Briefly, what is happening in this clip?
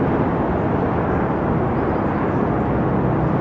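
Steady outdoor rumble of distant engines and traffic, with a low drone underneath that holds level throughout.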